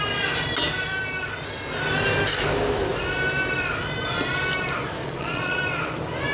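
An animal calling over and over, about six short calls that rise and fall in pitch. Two sharp metallic clinks, the louder one about two and a half seconds in, come from a ladle striking the stainless-steel pot as the soup is stirred.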